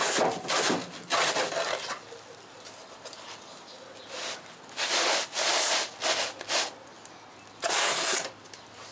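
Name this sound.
pizza peel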